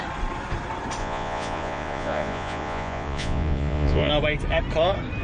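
Car cabin noise on the move, a low steady rumble, with voices talking over it from about three and a half seconds in. Before that, quieter ambience beside the car with faint voices and a few light knocks.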